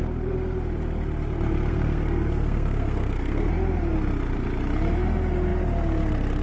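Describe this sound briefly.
The 48 hp Kubota engine of a Bryce Suma HD180 tracked post driver running steadily while the machine is driven on its tracks.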